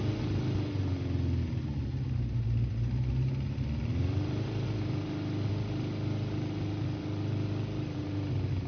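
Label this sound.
motorcycle engine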